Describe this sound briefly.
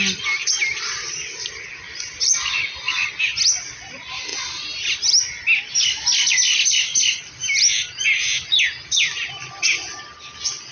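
Small birds chirping and calling in many short, high notes.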